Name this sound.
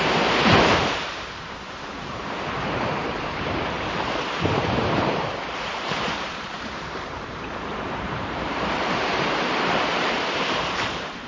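ocean waves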